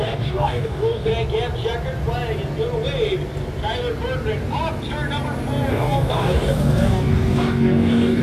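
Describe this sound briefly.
Racing car engines running around a dirt oval.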